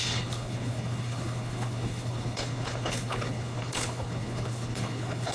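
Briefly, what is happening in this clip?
Scattered light clicks and taps from gloved hands working the fasteners of a Yamaha R3's plastic side cover.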